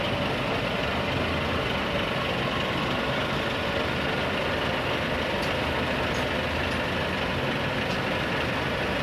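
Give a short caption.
Volvo FH16 heavy truck's inline-six diesel engine running steadily while manoeuvring.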